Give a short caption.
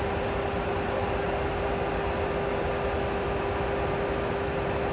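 Steady cockpit noise of a Boeing 737 Classic full flight simulator during taxi: an even hiss and rumble with one constant tone, the simulated engines running at idle.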